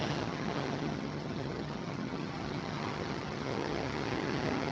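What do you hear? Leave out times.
Sea waves washing and breaking against a rocky shore.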